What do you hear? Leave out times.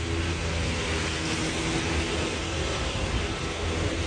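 Steady hum of road traffic from a nearby street, a continuous low rumble without distinct separate events.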